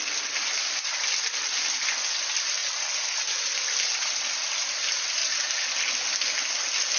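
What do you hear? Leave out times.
Heavy rain pouring down steadily, a dense, even hiss that does not let up.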